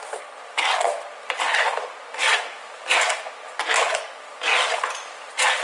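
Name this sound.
hairbrush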